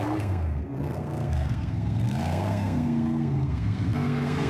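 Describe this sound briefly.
Lifted mud trucks' engines revving hard through a mud pit, rising and falling in pitch over and over as the drivers work the throttle, with dirt spraying from the tires. The sound changes abruptly several times as one truck gives way to another.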